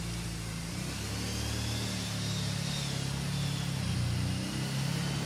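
Kawasaki Brute Force 750 ATV's V-twin engine running as the quad drives around, the engine note rising and falling with the throttle.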